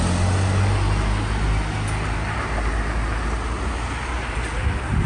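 A motor vehicle's engine running close by, its low hum fading over the first couple of seconds and leaving steady street traffic noise. A few short low thumps near the end, like wind buffeting the microphone.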